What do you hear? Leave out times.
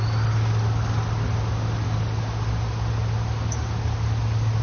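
Outdoor bird ambience: scattered short, high bird chirps and thin calls over a steady low hum.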